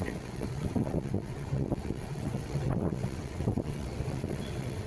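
A vehicle driving along a road: steady engine hum and rumbling road noise, with wind buffeting the microphone.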